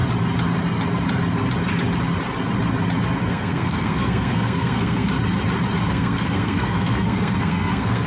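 Homemade magnet machine running: a small DC starter motor on a 7-volt bench supply turns its magnet crankshaft and flywheel, with the other DC motors spinning as generators. It makes a steady low mechanical hum with faint ticking.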